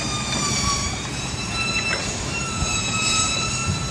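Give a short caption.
Construction-site machinery: a high whine with several overtones that slowly wavers in pitch, over a steady low hum.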